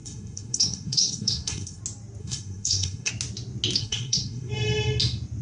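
Refined vegetable oil poured in a steady stream into an iron kadai, with many sharp, irregular crackling clicks as the oil hits the pan.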